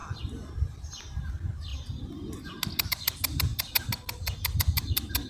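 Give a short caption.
Wild birds chirping and calling.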